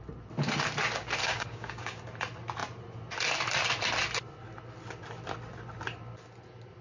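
Crinkly rustling of disposable plastic gloves and a powder packet being handled, in two bursts, then a few light snips as scissors cut the packet open near the end.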